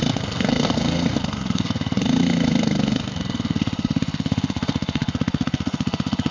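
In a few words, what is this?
quad engine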